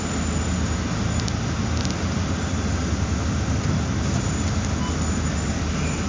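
City bus in motion, heard from inside the cabin: a steady low engine drone with road and tyre noise.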